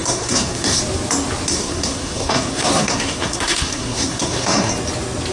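Garlic sizzling in hot oil in a wok over high heat, while a metal utensil stirs it, scraping and clacking against the pan about two or three times a second in an irregular rhythm.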